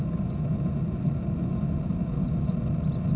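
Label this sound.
engine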